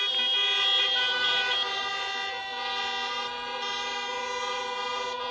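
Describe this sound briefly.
Many car horns held down at once, their steady tones overlapping into a continuous din.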